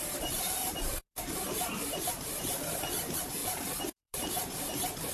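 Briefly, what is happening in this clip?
Small A4 flatbed inkjet printer printing, its print-head carriage shuttling back and forth with a steady mechanical whirr.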